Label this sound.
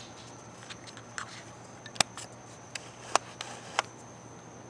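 puppy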